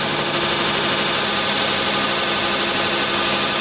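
Woodturning lathe running steadily, spinning a glued-up plywood sanding drum that is being trued against 80-grit sandpaper: an even motor hum with a hiss.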